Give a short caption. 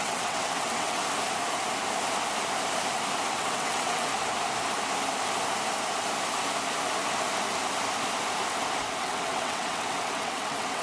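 Heavy downpour in a thunderstorm.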